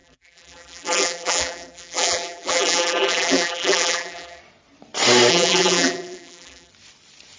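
A person blowing their nose into a tissue: three short blows, then a longer, broken blow, and a last, loudest blow with a honking tone about five and a half seconds in.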